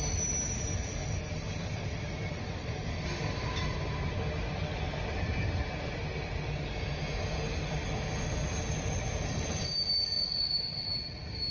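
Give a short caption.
CSX coal train's hopper cars rolling past on a curve: a steady low rumble of wheels on rail, with high-pitched wheel squeal that comes and goes as the wheels grind through the curve.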